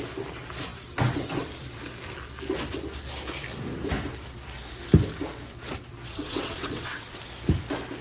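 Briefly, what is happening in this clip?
White slime packed with small foam beads (floam) being pressed, poked and stretched by hand, giving an irregular run of sharp little clicks and crackles with soft squishing in between.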